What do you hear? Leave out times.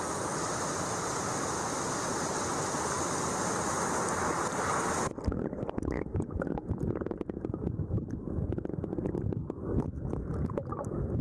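Shallow river riffle rushing over a pebble bed, heard first above the water as a steady hiss.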